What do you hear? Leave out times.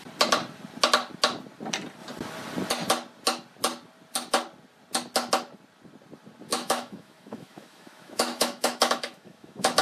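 Wooden mallet striking the handle of a wood chisel in quick, irregular runs of taps as the chisel chops into a wooden board.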